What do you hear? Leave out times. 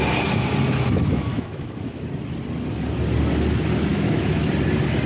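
Motor-vehicle traffic.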